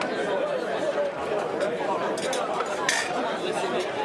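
Murmured chatter of many spectators talking at once, with a brief sharp clink about three seconds in.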